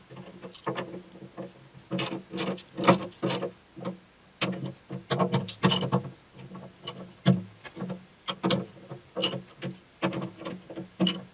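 Socket ratchet clicking in short irregular runs as it tightens bolts snug down into a motor mount.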